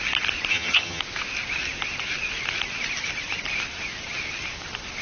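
Fishing reel being cranked against a hooked fish: a faint, wavering squeaky whirr, with a few sharp clicks in the first second and a half.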